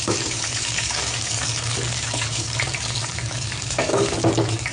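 Meat chops shallow-frying in hot oil in a pan: a steady sizzle with scattered crackles and pops, a few louder ones about four seconds in.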